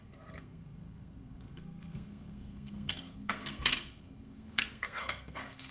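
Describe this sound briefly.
Montessori golden bead bars clinking as they are lifted from a wooden box, and wooden number tiles knocking and sliding on a wooden Seguin board. Separate sharp clicks.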